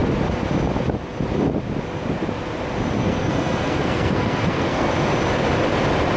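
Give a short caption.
GE Silverliner IV electric multiple-unit train close alongside the platform, giving a loud, steady rushing noise with wind on the microphone.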